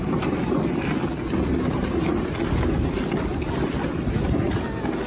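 Wind buffeting the microphone, a steady low rumble, with a few light knocks.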